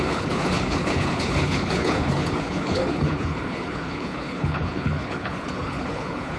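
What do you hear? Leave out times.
Inside an Alstom R160A New York City Subway car running at speed on elevated track: a steady rumble of steel wheels on rail.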